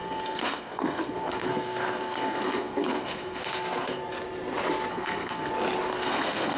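A cardboard box of body armor being opened and unpacked: irregular clicks, crackles and rustles of tape, cardboard and packaging, with one sharp click about half a second in.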